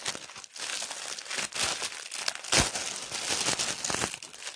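Plastic packaging crinkling and rustling as items are handled and pulled from a cardboard box, with one sharper click a little under three seconds in.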